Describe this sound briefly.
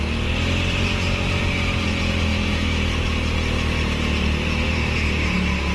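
Rental go-kart engine running under load, its pitch rising and falling with the throttle through the corners.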